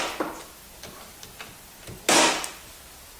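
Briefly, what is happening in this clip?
A spanner clinking and knocking against the battery terminal nuts and clamps as the battery leads are undone, in scattered single knocks.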